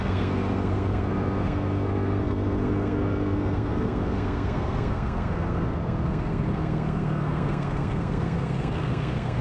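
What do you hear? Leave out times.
Motorcycle engine running while riding through traffic, its pitch rising and falling as the speed changes, under a steady rushing noise.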